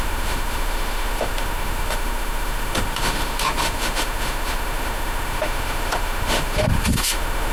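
Sparse, irregular light ticks from hand-tool work on a thin wooden guitar back, then two dull knocks near the end as a chisel is set down on the workbench.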